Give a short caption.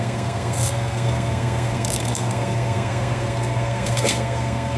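A steady low hum in the workshop, with a few faint clicks as wire leads and side cutters are handled at a ceiling fan's stator.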